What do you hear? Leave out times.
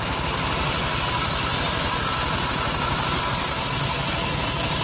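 Engine-driven homemade bandsaw mill running steadily while its band blade saws through timber, a continuous machine drone with no letup.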